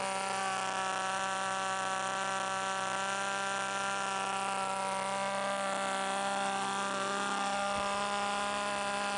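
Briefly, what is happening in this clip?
Vintage 1950s Elf Six glow-plug model aircraft engine running steadily with a buzz like an angry bee, its pitch wavering slightly now and then.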